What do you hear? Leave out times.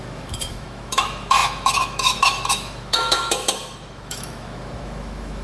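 Cooking utensils handled at a kitchen counter.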